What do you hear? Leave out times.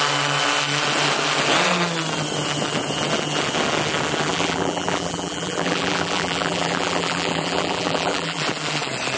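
M690L drone's motors and propellers running steadily in flight, with a high whine and wind rushing over the microphone.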